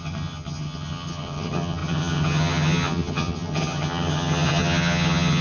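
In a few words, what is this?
vehicle engine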